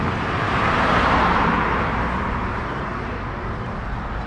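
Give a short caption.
Road traffic: three vehicles pass close by one after another, each a swell of tyre and engine noise that rises and fades away.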